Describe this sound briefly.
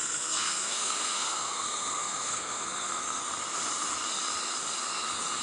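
Steady, even hiss with no strokes or pitch changes, its energy in the upper range.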